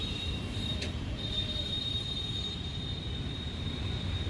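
A steady high-pitched whine over a low engine rumble, with a single sharp click about a second in.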